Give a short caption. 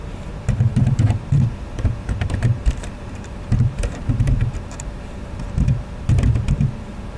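Typing on a computer keyboard: irregular keystrokes in short bursts with pauses between them.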